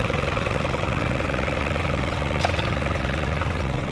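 Lorry's diesel engine running with a steady low drone, easing off slightly near the end.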